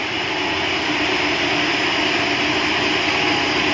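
Ship's electric emergency fire pump running: a loud, steady machine drone with a constant hum in the confined pump space.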